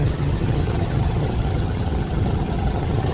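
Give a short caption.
Scania G480 truck's straight-six diesel idling steadily, heard from inside the cab as an even low hum.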